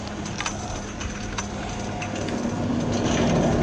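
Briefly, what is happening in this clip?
Skis sliding through a few inches of fresh snow.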